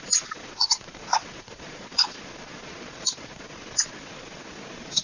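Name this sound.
computer mouse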